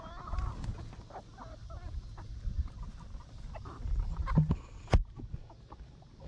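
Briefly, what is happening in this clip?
Backyard chickens clucking intermittently as they feed.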